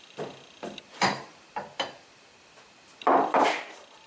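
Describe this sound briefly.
Metal parts of a small cart frame being handled on a workbench: irregular clanks and clinks, about ten in all.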